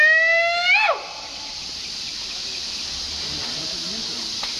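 A long-tailed macaque gives one loud call about a second long, rising slowly and then sweeping sharply up and down before it cuts off. A steady high hiss of forest insects runs underneath.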